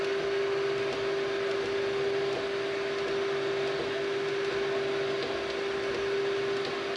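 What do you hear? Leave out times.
3D printer running.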